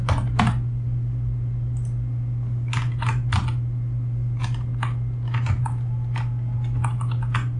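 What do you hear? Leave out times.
Computer keyboard keystrokes and mouse clicks in scattered small clusters, over a steady low hum.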